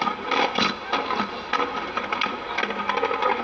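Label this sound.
marching band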